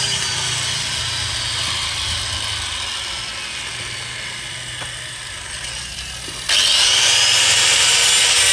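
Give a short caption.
Tool noise from tile work: rasping, scraping and cutting sounds in several loud stretches that stop abruptly.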